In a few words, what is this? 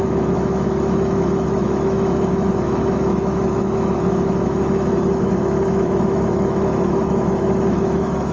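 forklift engine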